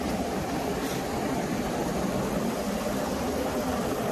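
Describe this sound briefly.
Steady running of fertilizer-loading machinery, with a granular blend of 11-52 phosphate and potash pouring from a hopper bin onto a belt conveyor.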